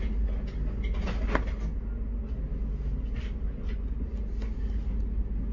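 Light clicks and handling noises of a replacement DC charging port and its cable being pressed into place in a laptop's hinge corner, over a steady low hum. The sharpest click comes about a second in.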